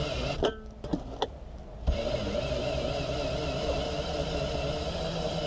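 A Mongoose cord-winding windshield cut-out tool's small electric motor starts about one and a half seconds in and runs steadily, winding the cutting line through the windshield urethane. A few sharp clicks come before it.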